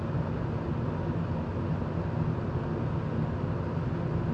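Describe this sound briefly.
Desk circulator fan running steadily.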